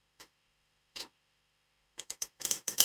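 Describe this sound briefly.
Small metal clicks and taps from handling tiny brass lighter parts with tweezers.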